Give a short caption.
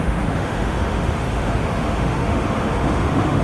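Roadside traffic noise.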